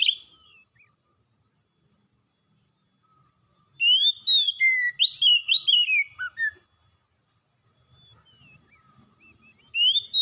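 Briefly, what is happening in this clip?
Oriental magpie-robin (kacer) singing.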